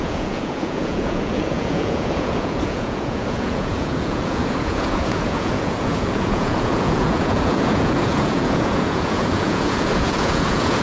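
Sea surf washing in over low rocks along a rocky shore, a steady rush of breaking water that grows louder toward the end.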